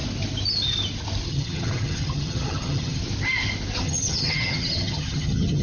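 Small songbirds in the trees: a short falling chirp about half a second in, then a quick run of high notes dropping in pitch about three and a half seconds in, over a steady low outdoor rumble that grows louder near the end.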